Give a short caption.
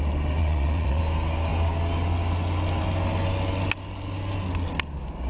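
1985 Toyota Land Cruiser BJ60's 3B four-cylinder diesel with a custom TD05H turbo, running under load while driving, heard from inside the cab.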